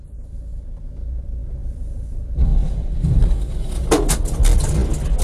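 Low rumble of cars on a dashcam recording, swelling sharply about two and a half seconds in, with a quick run of sharp cracks and clatters in the middle as a car slides off the dirt verge, throwing up dust and grit.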